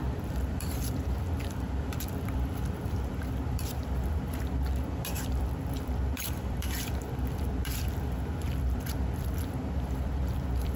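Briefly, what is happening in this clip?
Metal spoon stirring raw pork pieces in a stainless steel bowl: wet squelching of the meat with scattered sharp clicks of the spoon against the bowl, over a steady low hum.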